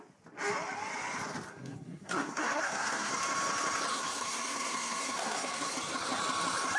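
A motor runs in a short burst, then again for about five seconds. Its whine rises and then holds steady.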